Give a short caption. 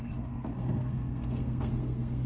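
Pickup truck engine idling steadily.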